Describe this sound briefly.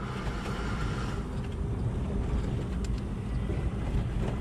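Car driving along a rough road, heard from inside the cabin: steady engine and road rumble.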